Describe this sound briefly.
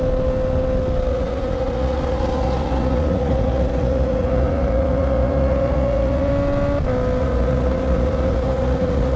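Honda CB650R's inline-four engine running at steady highway cruising speed, with heavy wind rush on the microphone.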